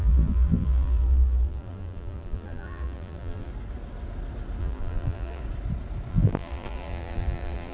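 Low engine rumble, like a motor vehicle idling, that drops away about one and a half seconds in, with a single sharp knock about six and a half seconds in.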